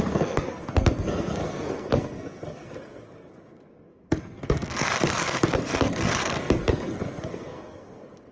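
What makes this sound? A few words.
fireworks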